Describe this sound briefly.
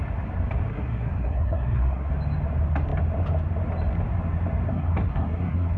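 Diesel railcar running along the line, heard from the front of the cab: a steady low rumble with wheels clicking over the rail joints.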